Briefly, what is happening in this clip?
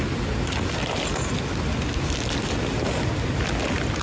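Rustling and light knocks of a camping stuff sack and rolled foam sleeping mat being handled, a few short clicks scattered through, over a steady low outdoor rumble.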